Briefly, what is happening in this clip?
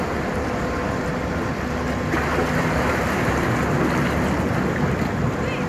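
Speedrunner III fast ferry passing close by as it comes in: a steady engine hum under the rush of churning water.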